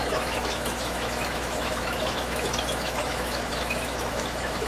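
Aquarium water trickling and dripping steadily, like a filter's outflow splashing into the tank, over a faint low hum.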